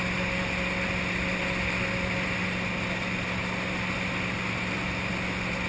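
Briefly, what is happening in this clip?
Tunnel-hull jet boat's V8 engine running at a steady pace, with water rushing along the hull.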